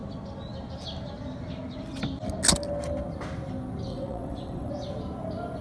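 Small birds chirping repeatedly in the background, with a low steady hum underneath. A single sharp click sounds a little under two and a half seconds in.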